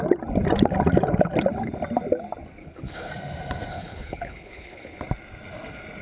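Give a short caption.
Scuba diver breathing through a regulator underwater.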